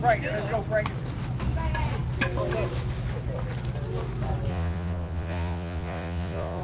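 Softball field sound: faint distant players' voices over a low steady hum, with a few short sharp knocks. Near the end comes one sharper crack, a slowpitch bat hitting the softball.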